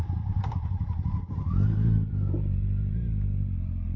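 Sport motorcycle engine running as the bike pulls away from a standstill. The engine note settles to a steady pitch about two seconds in.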